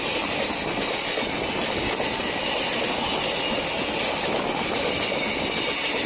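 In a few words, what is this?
freight train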